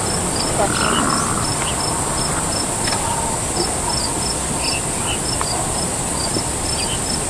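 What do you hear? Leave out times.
African buffalo bellowing in distress as lions pull it down.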